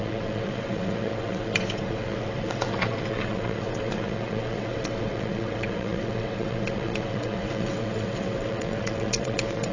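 Light metal clicks and taps of hand work on a partly dismantled Lada Priora engine, with one sharper knock about one and a half seconds in and a quicker run of ticks in the last two seconds, over a steady low hum.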